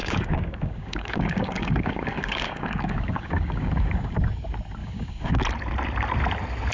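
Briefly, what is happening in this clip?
Close, loud water splashing and sloshing around a whitewater kayak as it capsizes and rolls back upright, with many sharp slaps and splashes of the paddle blade in the water.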